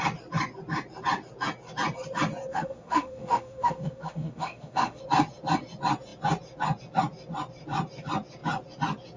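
Jeweler's saw cutting through sheet metal on a wooden bench pin, in quick even strokes of about three to four a second.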